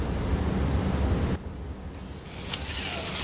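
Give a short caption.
HO-scale slot cars running on a plastic track.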